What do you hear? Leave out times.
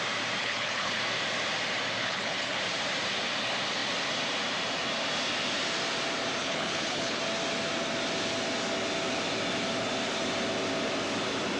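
Boeing 777-300ER's twin GE90 jet engines running at taxi power as the airliner taxis closer: a steady rushing noise that grows gradually louder.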